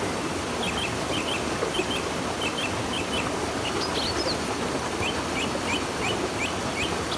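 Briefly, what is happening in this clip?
Steady rush of a flowing river, with small birds chirping in short high notes and a few brief whistles scattered over it.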